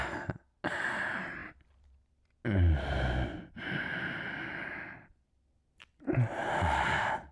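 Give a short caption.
A man breathing heavily and sighing close to the microphone: about five long, separate breaths.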